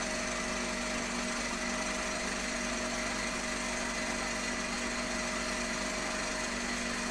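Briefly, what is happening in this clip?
A 16mm film projector running steadily: an even mechanical whir and rattle over a constant hum.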